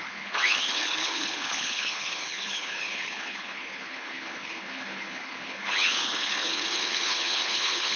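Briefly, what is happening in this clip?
Electric drill boring holes in a plastic water pipe for drinker nipples.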